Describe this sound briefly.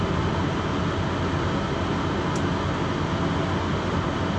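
Steady, unbroken drone of a boat's machinery running, with a constant low hum under an even rushing noise.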